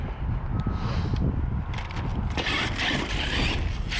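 Arrma Kraton 6S brushless-electric RC monster truck driving on dirt: drivetrain whir and tyres scrabbling, growing louder about two and a half seconds in, over a steady low rumble.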